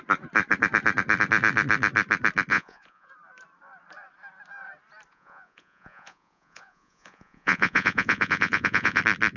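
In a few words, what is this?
imitated duck call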